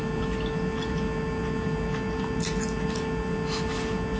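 Snow crab shells being picked apart by hand: a few faint cracks and clicks, over a steady low hum.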